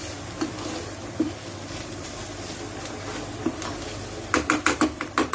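Metal spatula stirring and scraping sautéed onion and capsicum stuffing around a frying pan over a low sizzle, with a few scattered clicks. About four and a half seconds in it breaks into a quick run of sharp taps and scrapes against the pan, several a second.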